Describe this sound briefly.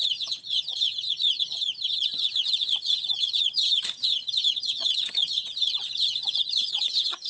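A dense, steady high chirping, with scattered sharp flaps and knocks from native roosters sparring.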